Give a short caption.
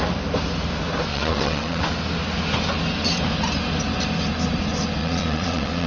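Hyundai 220 crawler excavator's diesel engine running steadily under load, with irregular clanks and knocks of steel and rock as it digs and moves spoil.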